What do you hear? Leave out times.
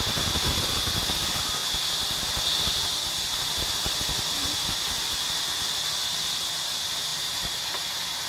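Large sawmill band saw ripping a long wooden plank lengthwise, its blade giving a steady high-pitched whine over the hiss of the cut.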